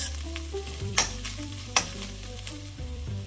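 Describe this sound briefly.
Metal spoon stirring and scraping fried onions in a stainless steel kadai, with sharp clicks of the spoon against the pan.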